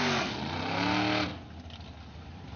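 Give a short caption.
Two drag-racing cars launching off the line and accelerating down the strip, engines revving up through the gears in repeated rising sweeps.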